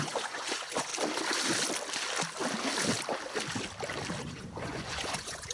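Water sloshing and splashing as someone wades through shallow water, a dense run of small splashes.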